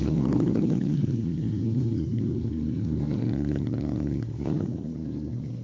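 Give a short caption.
2012 Audi A8's 4.2-litre V8 engine starting.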